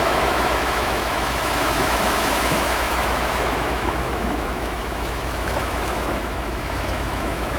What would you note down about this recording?
Sound of the waves, On the coast, Zoom H2n MS+XY +Sptial Audio